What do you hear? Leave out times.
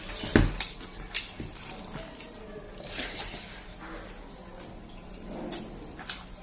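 Close-up mukbang eating sounds: a person chewing and smacking on mouthfuls of rice and smoked pork, with many short, faint clicks of wet mouth noise and fingers mixing rice in a steel plate.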